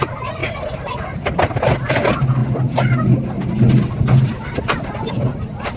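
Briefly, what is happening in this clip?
Scattered knocks and clatter of household items being shifted about on a cabinet shelf.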